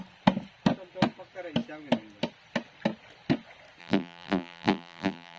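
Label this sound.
knocking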